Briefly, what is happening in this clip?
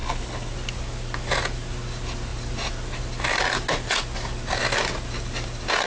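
Scissors snipping through white cardstock, cutting short slits and small notches up to score lines.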